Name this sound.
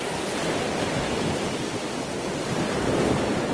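noise wash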